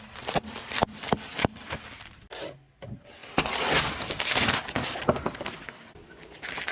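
Things being crushed under a car tyre: a quick run of sharp cracks and pops as bags of crisps burst and the chips inside crunch, then, after a brief gap, longer spells of dense crunching and splitting as a row of fruit is flattened.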